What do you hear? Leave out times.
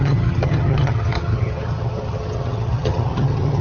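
Heljan OO gauge Class 33 model locomotive running along the track: a steady hum.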